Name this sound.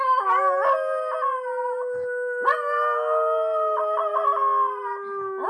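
dog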